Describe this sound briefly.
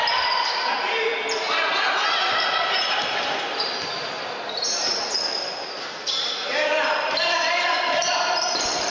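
Basketball game sounds in a sports hall: a ball bouncing on the court, short high sneaker squeaks, and players and spectators shouting and calling throughout.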